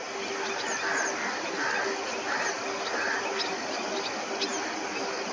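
Waterside ambience: scattered short, high bird chirps over a steady hiss and a faint, steady low hum.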